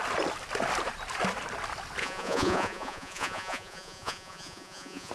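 Crocodiles splashing and thrashing in shallow river water as they fight over a caught bee-eater, with uneven slaps and churning; the loudest splash comes about two and a half seconds in, then the water settles to softer lapping.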